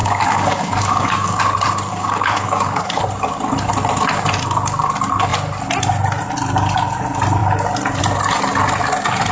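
Electric food processor running, its blade chopping garlic in the plastic bowl, a steady motor hum with scattered clicks and rattles of pieces against the bowl.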